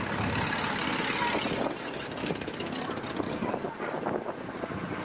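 Classic open-top sports cars driving slowly past one after another, their engines running at low revs.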